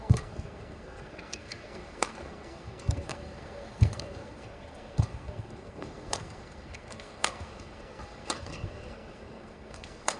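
Badminton rally: racket strings striking the shuttlecock about once a second, with rubber-soled shoes squeaking and feet landing on the court mat between the shots. Faint throughout.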